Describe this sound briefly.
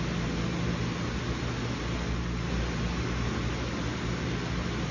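Steady hum and hiss of a running machine, such as a room fan or air conditioner.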